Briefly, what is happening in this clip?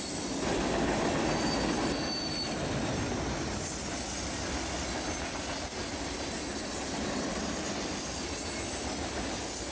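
Freight cars rolling past close by: a steady rumble of steel wheels on rail, with brief high-pitched wheel squeals here and there.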